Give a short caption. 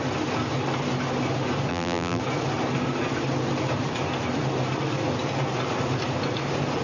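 QX-608 taro peeling and washing machine running: its six rotating brush rollers scrub and tumble a load of taro in the stainless steel trough under water spray. The noise is a steady, even rush with a low motor hum beneath it.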